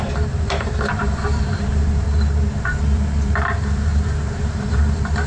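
A steady low rumble under a few scattered light clicks and knocks: metal tapping as a new anode rod is fed down through the top port of a Rheem electric water heater tank.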